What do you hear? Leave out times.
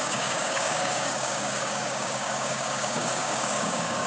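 Diesel engine of a Dresser wheel loader running steadily.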